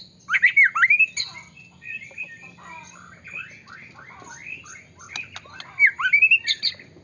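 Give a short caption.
White-rumped shama (murai batu) singing hard and continuously.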